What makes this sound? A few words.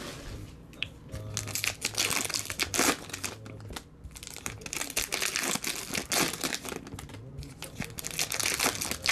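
card pack wrapper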